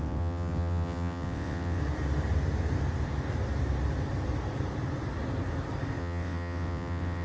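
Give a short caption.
A steady low mechanical rumble, like a motor running in the background.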